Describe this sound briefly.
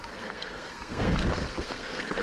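Mountain bike rolling over a rough dirt and rock trail: a steady noise of tyres on the ground, broken by frequent knocks and rattles from the bike.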